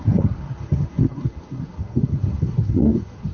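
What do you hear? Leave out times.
Gusts of wind buffeting the microphone.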